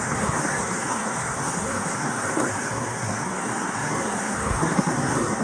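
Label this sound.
wind and water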